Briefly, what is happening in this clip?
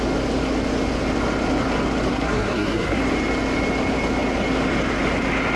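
Twin-engine jet airliner landing: a steady jet rumble with a high engine whine that slowly falls in pitch as it comes in over the runway.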